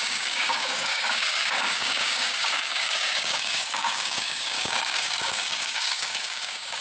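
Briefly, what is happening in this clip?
Minced garlic sizzling in hot oil in a nonstick pan.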